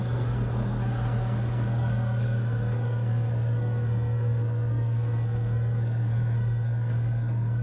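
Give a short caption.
Komatsu bulldozer's diesel engine running steadily and loudly.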